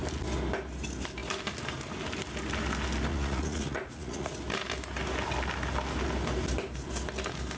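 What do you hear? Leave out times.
Blocks of dyed gym chalk crushed and crumbled by hand: continuous crunching with many small, dense crackles as the chalk breaks into powder.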